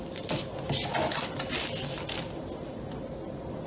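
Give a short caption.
X-Acto knife cutting paper along the edge of a license plate blank, with a series of sharp clicks and taps as the blade and plate knock against the tabletop.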